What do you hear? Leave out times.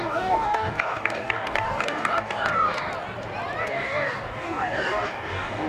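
Many overlapping voices of spectators and players shouting and calling out across the field, with no single clear speaker.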